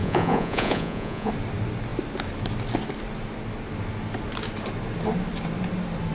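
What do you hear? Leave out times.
Hands rummaging through a hard case of old cards and papers: scattered sharp clicks and clatter of cards and small objects knocking together.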